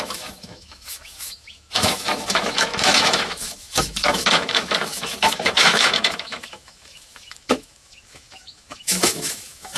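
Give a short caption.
Irregular sharp clicks, taps and knocks of hard objects being handled.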